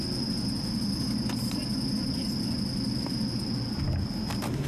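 Supermarket background hum at a refrigerated produce shelf, with a constant high-pitched whine over it that fades about four and a half seconds in. A few light clicks and a soft knock about three and a half seconds in as a plastic clamshell pack of herbs is picked up.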